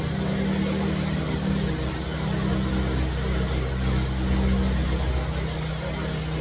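Steady low hum with a faint, even room hiss.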